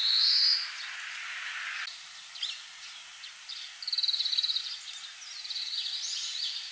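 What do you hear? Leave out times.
Oriental greenfinch singing.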